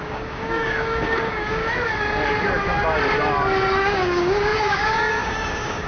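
RC seaplane's Spin Max 2810 brushless motor driving an 8x6 three-blade propeller in flight, a steady whine that wavers a little in pitch, dips about four seconds in and then rises again.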